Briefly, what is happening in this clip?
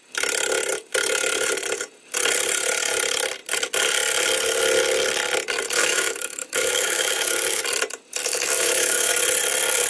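Gouge cutting a spinning eucalyptus burl bowl blank on a wood lathe.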